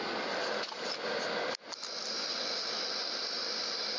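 Steady background hiss and hum. About two seconds in it drops out briefly, then there is a single sharp click.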